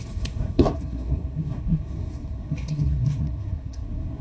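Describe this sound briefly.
Light, scattered clicks and taps of thin laser-cut wooden puzzle pieces being handled and pressed together, with a few sharper clicks spread through, over a low steady room hum.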